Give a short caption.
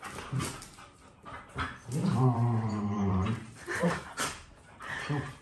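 Two Akitas play-fighting, one mouthing the other's face: short growls and grumbles.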